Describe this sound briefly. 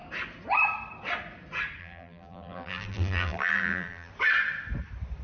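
Long-haired Chihuahua barking at a cat.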